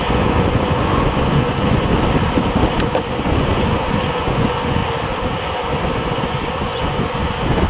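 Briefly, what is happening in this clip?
Wind buffeting the microphone of a bicycle-mounted camera at racing speed, mixed with tyre and road noise from the bunch of road bikes.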